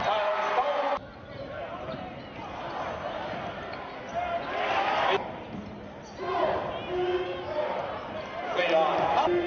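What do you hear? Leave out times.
Live basketball game sound in an arena: the ball bouncing on the hardwood court.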